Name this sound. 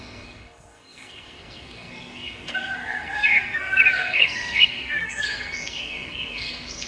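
bird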